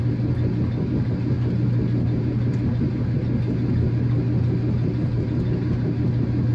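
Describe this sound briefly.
2007 Whirlpool washing machine running on its permanent press cycle: a steady, low motor hum that holds at one level throughout.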